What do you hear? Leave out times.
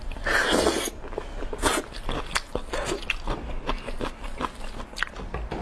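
Close-miked eating of sauce-glazed pork spare ribs: repeated biting, chewing and wet mouth sounds, with louder bites now and then. Gloved hands handle and pull the meat apart.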